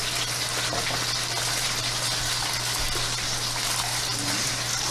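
Steady sizzling and bubbling from pots on a gas stove, with soft wet sounds of washed rice being pushed by hand from a steel bowl into a pot of peas simmering in coconut milk.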